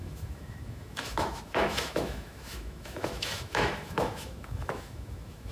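Footsteps of slide sandals on a tiled floor: a string of irregular sharp slaps and taps, starting about one and a half seconds in.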